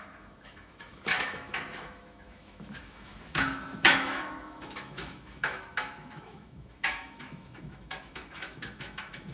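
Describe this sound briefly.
Knocks and clanks on a metal typewriter table's frame and top while its screws are tightened with a screwdriver, the louder hits ringing briefly.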